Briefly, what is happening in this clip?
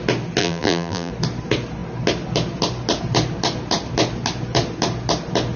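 A can of Copenhagen dip tobacco being packed.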